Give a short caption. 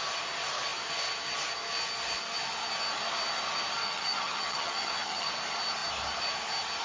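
Handheld hair dryer running steadily: a rush of blown air with a steady high-pitched whine.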